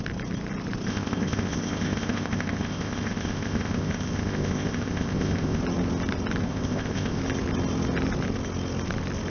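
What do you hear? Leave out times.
Onboard sound of a Briggs & Stratton LO206 kart engine, a four-stroke single, running at race speed. Its pitch drops as the kart slows for a corner and climbs again as it accelerates out.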